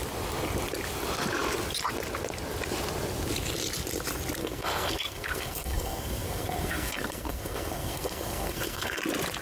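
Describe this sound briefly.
Knife cutting and hands pulling tissue inside the opened body cavity of a freshly shot roe buck during the gralloch (field-dressing): an irregular string of short cutting, tearing and crunching sounds.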